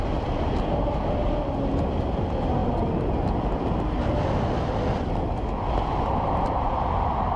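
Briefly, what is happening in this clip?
Steady wind rush buffeting a skydiver's helmet-camera microphone during a descent under an open parachute, a loud, even rumble.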